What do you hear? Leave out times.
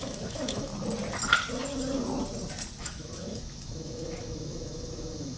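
Several young dogs play-fighting over a plush toy: growls, yips and whimpers mixed with scuffling knocks.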